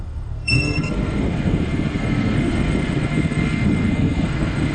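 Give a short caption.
Low background rumble.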